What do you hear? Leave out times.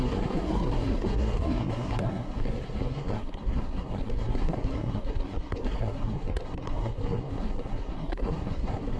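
Steady wind rush buffeting the microphone while a 2009 Harley-Davidson Sportster 1200 Low cruises at highway speed in gusty wind, with engine and road noise underneath. A few faint sharp ticks are scattered through it.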